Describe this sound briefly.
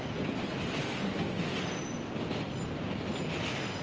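Freight trains rolling past: a steady rumble of steel wheels on rail, with short, high-pitched wheel squeals and scattered clacks coming and going throughout.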